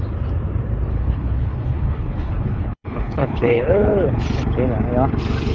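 A vehicle engine idling with a steady low hum. The sound drops out for a moment about halfway through, then a voice speaks briefly and a plastic bag rustles near the end.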